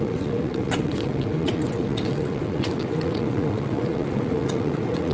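A person chewing and biting food close to the microphone, with small sharp clicks scattered irregularly through it, over a steady faint hum.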